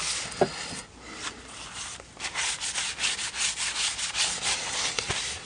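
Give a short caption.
Paper towel dampened with white spirit rubbed briskly back and forth over a small cast-iron apron plane, cleaning off its travel grease: faint, quick wiping strokes.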